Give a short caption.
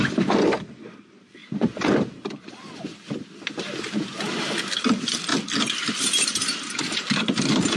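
Handling noises inside a stationary car: knocks, clicks and clothing rustle as people settle into their seats and the dashboard camera is knocked into place, with a seatbelt pulled across and fastened.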